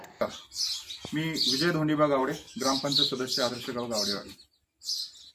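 Men's voices talking, with birds chirping in short high calls over and between them.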